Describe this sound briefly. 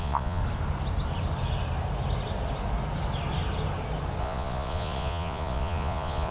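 Wild turkey yelping.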